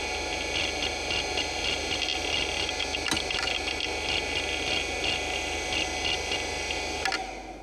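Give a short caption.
Hitachi DK225A-14 2.5-inch IDE hard drive spinning with fast head-seek ticking under a Speedsys benchmark, with several louder clicks; the owner calls this drive very unhealthy.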